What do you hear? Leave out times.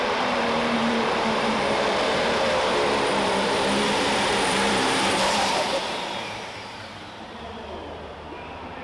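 John Deere Pro Stock pulling tractor's turbocharged diesel engine at full throttle pulling the sled.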